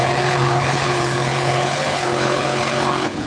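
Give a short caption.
Formula Offroad buggy's engine running hard at steady high revs as it climbs a steep dirt slope.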